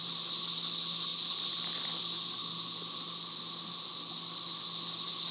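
A dense chorus of cicadas: a steady, shrill, high-pitched drone that swells and eases slightly.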